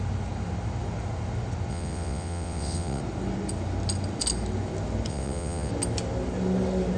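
A few short metallic clicks and clinks of an adjustable wrench on the catch can's fittings, the loudest just under four and a half seconds in, over a steady low background hum.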